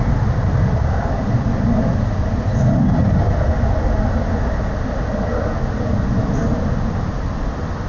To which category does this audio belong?
Soundscapes > Nature